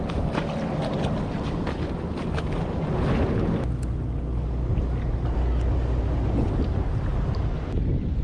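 Wind buffeting a chest-mounted action camera's microphone: a steady, heavy rumble, with water moving at the shoreline. A few light clicks and taps come in the first few seconds.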